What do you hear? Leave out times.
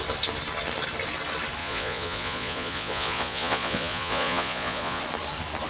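Steady rain falling on wet pavement, with single close drops ticking here and there.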